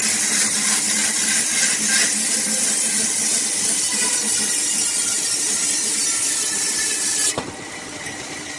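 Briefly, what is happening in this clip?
Bandsaw cutting through a log section: a steady whine from the machine and running blade over the hiss of the cut.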